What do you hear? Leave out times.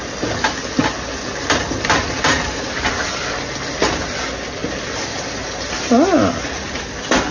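Wooden spatula stirring meat, onions and peppers in a nonstick pot, with repeated clicks and knocks of the spatula against the pot over a steady sizzle of the food cooking.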